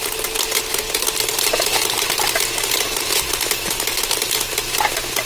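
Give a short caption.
A film projector running: a dense, fast mechanical clicking over a steady low hum, with a faint high whine that comes and goes.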